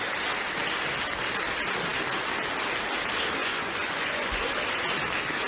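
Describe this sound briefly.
Audience applauding steadily, a dense crackle of many hands clapping, with laughter mixed in.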